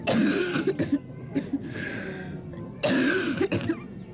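A person coughing: a loud, harsh cough about a quarter second in and another about three seconds in, with weaker coughs between.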